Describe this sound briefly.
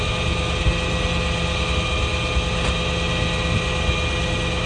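A tow truck's engine idling steadily.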